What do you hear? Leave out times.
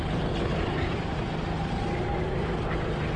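Rental go-kart engine running at speed on a lap, its note rising and falling through the corners, over a constant rushing noise.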